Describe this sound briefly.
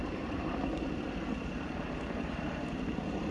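Bell 205A-1 helicopter in flight: its main rotor and single Lycoming T53 turboshaft running steadily, with a steady high turbine whine over the rotor noise.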